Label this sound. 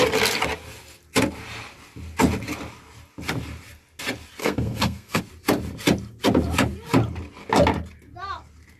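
mixing tool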